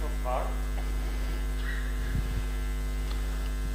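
Steady low electrical mains hum, with a faint voice briefly audible about half a second in.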